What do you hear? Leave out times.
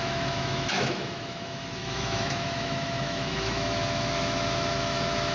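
Hitachi ZX170W-3 wheeled excavator running under hydraulic load as its boom and arm extend and lower.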